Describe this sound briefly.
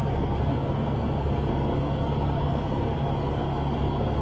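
Caterpillar C9 ACERT diesel engine of a 2004 Neoplan AN459 articulated transit bus running steadily, heard from a rear seat inside the bus.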